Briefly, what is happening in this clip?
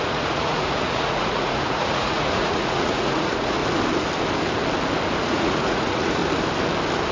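Steady rush of airflow over the onboard camera of a Bixler 2 RC plane in flight, with faint steady tones underneath, likely from its electric pusher motor.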